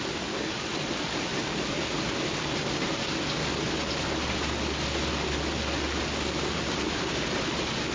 Soundscapes > Nature
Audio taken from thundershowers recorded from my condo's deck over a span of two days (6/30-7/1/25). The June recording had a mild thundershower with only one decent rumble of thunder and light rain. I used 7 1/2 minutes of that recording and I blended it in with a longer, and more eventful, thunderstorm taken the next day. That storm had a little more thunder, some wind driven rain, a few sounds of my rain soaked wind chimes. Recorded with a Zoom H-6 Essential recorder. Edited with AVS Audio software.